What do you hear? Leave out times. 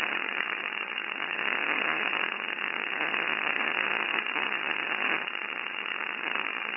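Shortwave receiver hiss and static on the 5616 kHz upper-sideband HF aviation voice channel while nobody is transmitting, held within the receiver's narrow voice filter.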